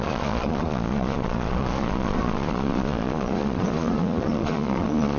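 Tram running along the track, heard from inside the car: a steady rumble of wheels on rails and running gear.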